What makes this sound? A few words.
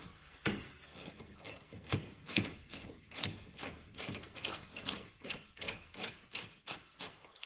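ratchet wrench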